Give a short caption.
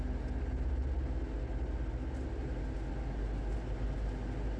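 Isuzu Panther's engine running steadily with low road rumble, heard inside the car's cabin while it moves slowly in heavy traffic.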